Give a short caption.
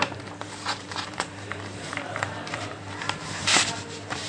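A sheet of white paper being folded and creased by hand into a paper airplane: faint scattered rustles and crinkles.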